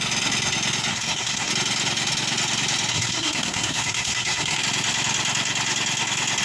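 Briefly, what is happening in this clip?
Engine of a 5 hp Kamco KR 120 walk-behind power reaper running steadily as the reaper cuts standing paddy rice.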